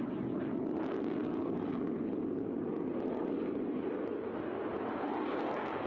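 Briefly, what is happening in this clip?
Mikoyan MiG-29's twin jet engines in a loud, steady roar as the fighter climbs away, with crackling throughout.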